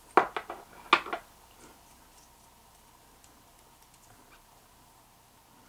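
Small fly-tying scissors snipping, trimming the legs on a fly: a handful of quick sharp snips in two short groups within the first second and a half.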